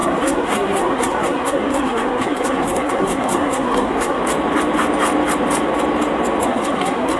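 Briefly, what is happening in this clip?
A steady hum with two steady tones and fast, even ticking in the treble runs throughout. Over it are faint scratching and rubbing sounds of hands tearing a soft pretzel pizza crust.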